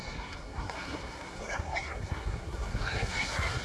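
Wind noise on the microphone over small waves lapping at a sandy shoreline.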